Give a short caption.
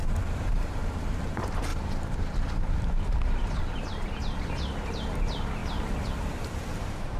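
Steady low rumble of a car with road noise, heard from at the car's open window.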